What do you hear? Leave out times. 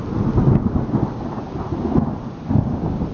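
Thunder.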